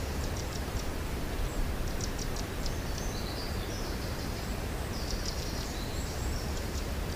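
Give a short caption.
Small forest songbirds twittering in high, rapid trills.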